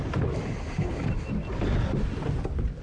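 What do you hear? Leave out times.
Wind buffeting the microphone and water lapping at a boat's hull, with scattered knocks and bumps as a fish is carried across the deck and laid on a measuring board.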